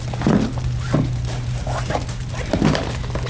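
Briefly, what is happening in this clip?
Zipper on a red hard-shell suitcase being pulled open in one long zip, with a few short knocks as the case is handled and its lid lifted.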